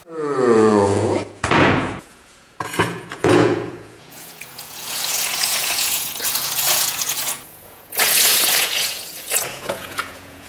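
A short falling-pitch scrape and a few sharp knocks from the rusty steel drawknife being handled on the wooden workbench, then rust remover liquid pouring in a stream into a plastic tub over the blade, in two spells.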